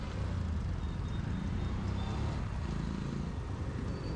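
Steady road traffic noise: the low rumble of engines and tyres of passing vehicles, with a few faint short high-pitched tones.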